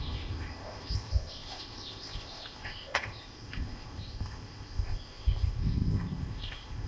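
Outdoor street ambience: birds chirping and calling in the trees over a steady low rumble, with one sharp click a little over two and a half seconds in.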